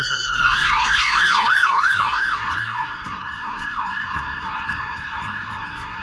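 Ambulance siren heard from inside a car, switching from a slow wail to a fast yelp about half a second in; the yelp fades from about two and a half seconds in as the ambulance moves off.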